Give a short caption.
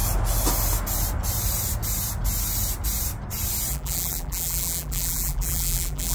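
Aerosol spray can of Rust-Oleum gloss protective enamel spraying paint onto a riding-mower hood, a continuous steady hiss.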